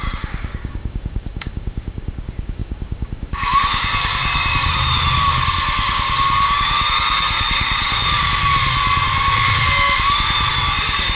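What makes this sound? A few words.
motor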